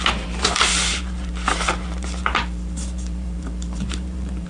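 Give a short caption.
A sheet of paper being handled and folded by hand: scattered short rustles, crinkles and swipes as fingers run along creases, coming in clusters with quiet gaps between. A faint steady low hum lies underneath.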